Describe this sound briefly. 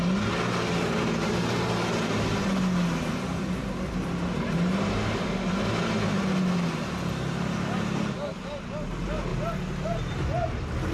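Diesel bus engine revving hard, its pitch rising and falling, as the bus strains to pull up a slippery dirt hairpin bend.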